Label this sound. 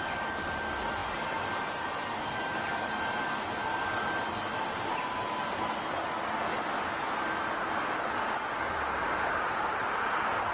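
diesel locomotive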